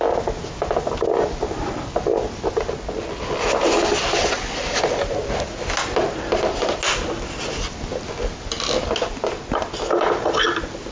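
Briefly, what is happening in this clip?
A screwdriver working the screws of a Gotway Mten3 electric unicycle's plastic shell, and the shell panels being handled: irregular small clicks, ticks and scrapes, coming in a few busier clusters.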